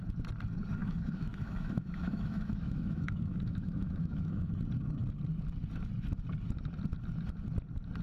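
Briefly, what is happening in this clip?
Steady rumble of a mountain bike riding over a rough trail, picked up by a camera mounted on the bike, with wind buffeting the microphone and a few faint clicks and knocks.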